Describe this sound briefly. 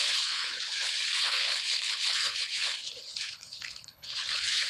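Plastic-gloved hands squishing and rubbing purple hair dye through wet hair, a wet scrunching rustle in long stretches with a few brief pauses.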